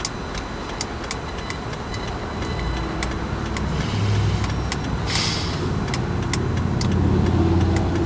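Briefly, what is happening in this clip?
Inside a car.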